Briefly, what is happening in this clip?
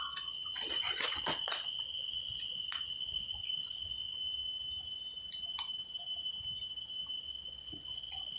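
Steady high-pitched insect chorus with several overlapping pitches.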